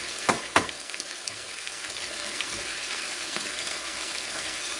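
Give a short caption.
Chicken pieces searing in hot oil in a skillet under a mesh splatter screen: a steady sizzle.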